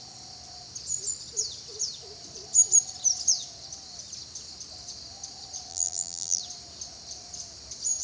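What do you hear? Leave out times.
Birds calling.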